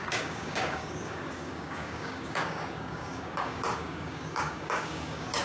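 Metal spoon stirring a thick cream mixture in a glass dish, clinking sharply against the glass about nine times at uneven intervals.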